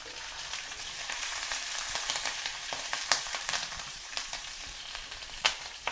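Fresh green chillies and curry leaves sizzling in hot oil in a stainless steel kadai, with sharp crackling pops, as a wooden spatula stirs the tempering of peanuts, dals and mustard seeds.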